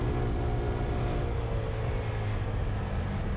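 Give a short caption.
A scooter's single-cylinder engine under way, its pitch rising each time the throttle opens and falling back as it eases off, several times over.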